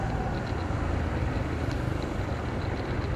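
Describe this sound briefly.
Motorcycle engine running steadily with road and wind noise on the microphone, heard from the rider's camera.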